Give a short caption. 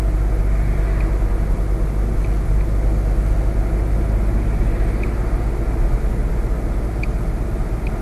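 Cabin sound of a 2016 VW Golf GTI Performance cruising steadily: a low, even drone from its 2.0-litre turbocharged four-cylinder mixed with tyre and road noise.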